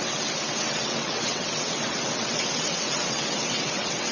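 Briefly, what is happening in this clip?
Heavy rain pouring steadily, a dense hiss.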